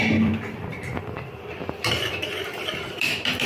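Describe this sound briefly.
A metal spoon scraping and clinking against a small frying pan and the inside of an aluminium pressure-cooker pot as fried tempering is scraped into dal and stirred, with a few louder knocks of metal on metal.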